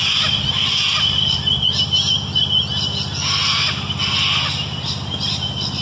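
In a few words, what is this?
bird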